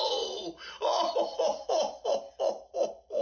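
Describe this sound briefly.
A person laughing hard in a long run of short, quick bursts.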